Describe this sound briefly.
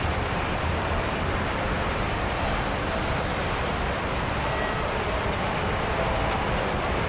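Steady background din of a railway station.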